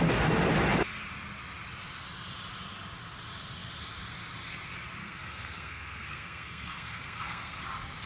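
Passenger cars rolling past close by, their wheels clacking over the rail joints, cut off abruptly about a second in. Then a much fainter, steady sound of the distant Baldwin 4-8-0 steam locomotive working its train.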